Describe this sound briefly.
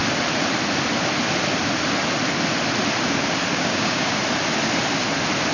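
Mountain river in spring rushing over rocks in whitewater.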